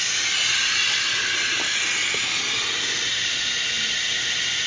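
Steady hiss of hot water spraying without a break from a pressurised hose spray tip into a bucket, fed through a 2000-watt electric inline heater.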